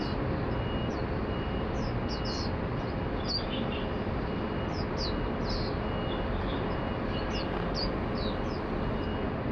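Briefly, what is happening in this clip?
Swinhoe's white-eyes calling: many thin, high, downward-slurred chirps scattered through, over a steady hum of city noise.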